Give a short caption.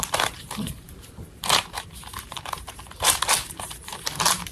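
Plastic 5x5x5 Rubik's cube being turned by hand.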